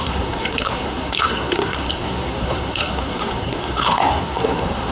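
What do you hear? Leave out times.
Close-miked biting and chewing of crispy fried chicken wings: irregular crunches and small crackles of the fried coating, with softer mouth sounds in between.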